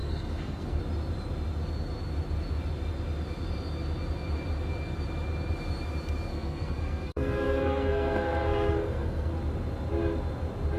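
Diesel freight locomotives running with a low, steady rumble. About seven and a half seconds in, a locomotive's multi-chime air horn sounds: a long blast, a short one, then another long blast.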